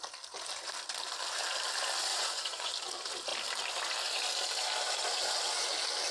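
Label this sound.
frying meat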